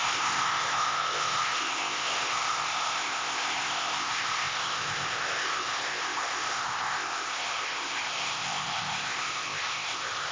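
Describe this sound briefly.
Hose spray nozzle jetting water onto the back of an exposed screen-printing screen.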